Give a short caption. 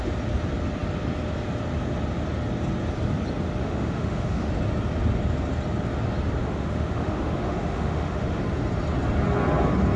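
Jet airliner climbing after takeoff.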